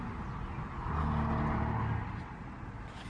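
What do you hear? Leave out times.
A car passing by outside.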